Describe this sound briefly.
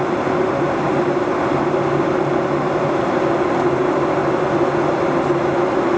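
Cabin noise inside a Boeing 737-800 airliner in flight: the steady rush of air past the fuselage with the even hum of its CFM56 turbofan engines, a few fixed low tones over the rushing noise.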